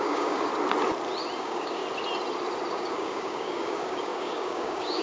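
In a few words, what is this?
outdoor ambience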